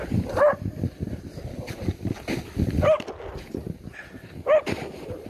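Running footsteps crunching through snow in quick succession, with three short, high-pitched yelps spaced through it.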